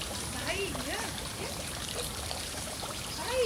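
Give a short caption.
Pool water trickling and lapping gently as a golden retriever swims across a swimming pool, with faint short voice-like calls scattered over it.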